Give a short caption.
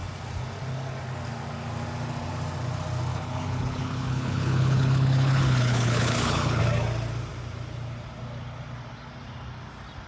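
A motor vehicle driving past.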